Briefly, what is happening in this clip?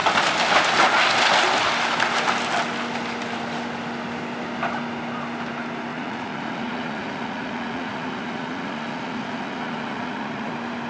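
Kobelco excavator's diesel engine running steadily.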